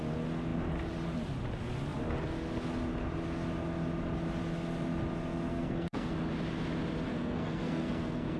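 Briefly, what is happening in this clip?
Motorboat engine running steadily under way.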